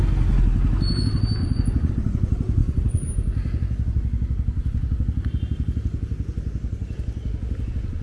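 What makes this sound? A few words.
motorcycle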